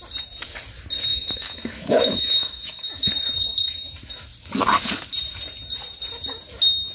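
A dog gives two short vocal sounds, the louder about two seconds in and another about four and a half seconds in.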